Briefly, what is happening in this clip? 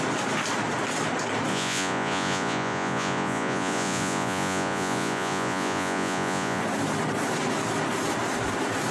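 Whiteboard eraser rubbing across a whiteboard in repeated wiping strokes.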